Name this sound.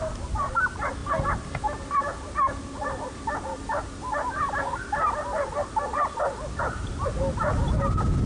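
animal calls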